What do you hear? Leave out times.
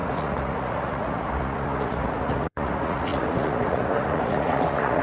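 Steady outdoor drone of running engines with a constant low hum, and indistinct, far-off voices that rise and fall from time to time.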